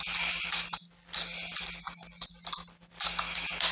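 Computer keyboard being typed on, faintly: runs of quick keystrokes in three bursts separated by short pauses, about a second in and about three seconds in.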